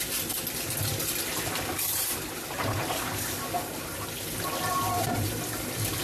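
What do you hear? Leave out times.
Tap water running and splashing into a stainless steel sink as a stainless pot and colander are rinsed by hand, with a few knocks and clinks of the metal cookware.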